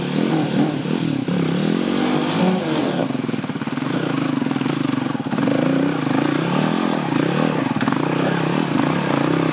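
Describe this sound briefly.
BMW G450X dirt bike's single-cylinder engine revving up and down over and over as the bike climbs a rutted gully.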